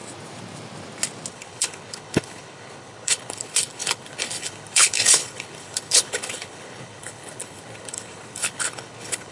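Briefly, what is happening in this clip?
Small handling noises from a meter coil's plastic bobbin being picked apart with a thin screwdriver: scattered clicks and scratches of plastic and metal.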